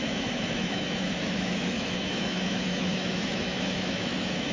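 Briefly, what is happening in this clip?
Jet engines of a taxiing twin-engine cargo airliner running.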